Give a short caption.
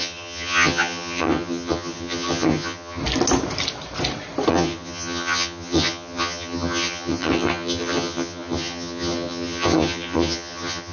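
Silicone spatula stirring and scraping chunks of pepper chicken in thick masala around a nonstick kadai, in irregular soft scrapes and knocks.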